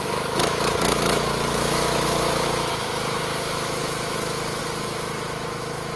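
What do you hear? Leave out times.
The small engine of a Yeti stand-on tracked snow machine runs steadily, growing louder as the machine comes closer.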